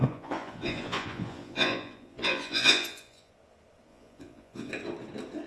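Fork and knife clinking and scraping on a dinner plate in several short bursts, with a quiet pause about three and a half seconds in.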